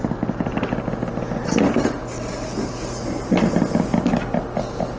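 A spatula scraping and tapping against a stainless steel mixing bowl and glass pie plate as crumbly topping is spooned out, in quick runs of small clicks, with one sharper knock about two seconds in.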